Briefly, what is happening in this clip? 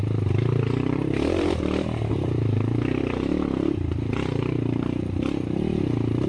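Kawasaki KLX 150's single-cylinder four-stroke engine revving up and down as the dirt bike is ridden along a rough, rocky trail. Knocks and rattles come through as it goes over the uneven ground.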